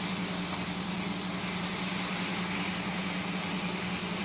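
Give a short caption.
Tomato puree sizzling in hot oil in a non-stick frying pan as it is poured onto fried onions and stirred with a spatula.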